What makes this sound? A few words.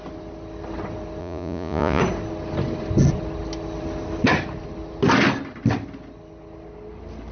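knocks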